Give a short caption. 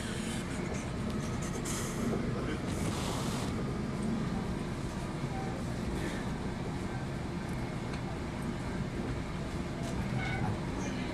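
Inside a Metrolink commuter train at speed: the steady running rumble of the coach and its wheels on the rails.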